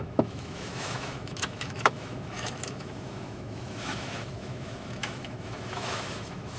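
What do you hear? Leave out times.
Steering column of an idling 2003 Mitsubishi Colt being adjusted with its manual tilt lever.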